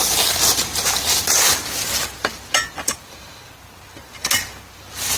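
Footsteps rustling through dry fallen leaves, then a few light clinks and one sharp click as the Disc-O-Bed camping cot's frame parts are handled. The leaf rustling returns near the end.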